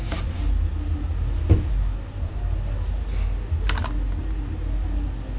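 A few scattered computer mouse clicks, with a quick double click about three and a half seconds in, over a low steady hum.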